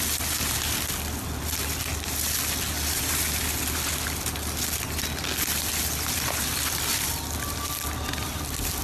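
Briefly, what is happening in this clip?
Onion plants being pulled from garden soil: rustling of the leafy and dried-out tops with irregular crackles and small snaps as roots come free.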